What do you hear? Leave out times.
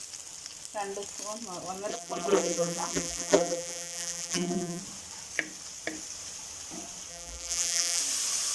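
Dried red chillies, curry leaves and chilli powder frying in hot oil: a steady sizzle with a few clicks of a steel spoon against the pot.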